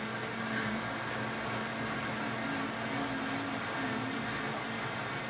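Countertop blender running steadily, blending a yogurt drink.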